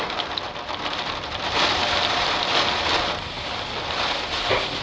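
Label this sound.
rain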